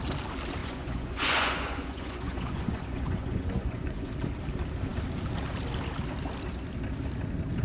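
A humpback whale's blow about one and a half seconds in: one loud, short whoosh of breath as the whale surfaces. Under it, a steady low rumble from the boat and the wind.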